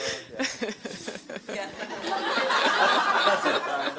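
Audience laughing, with many voices overlapping into a murmur of laughter and chatter that swells about halfway through.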